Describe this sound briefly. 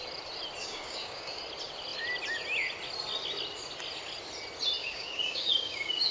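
Forest ambience: a steady high-pitched insect drone under many small birds chirping and twittering in short bursts.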